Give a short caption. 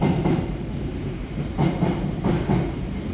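A train running through the station: a steady low rumble with irregular heavier knocks.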